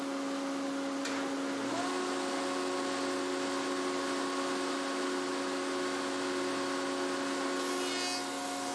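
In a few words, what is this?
wood shaper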